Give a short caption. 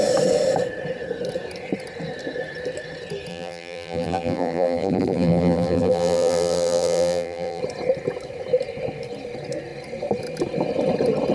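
Scuba diver breathing underwater through a regulator: about five slow breath cycles, each a rush of exhaled bubbles and a short, sharp hiss of the regulator, with quieter pauses between, over a steady low hum.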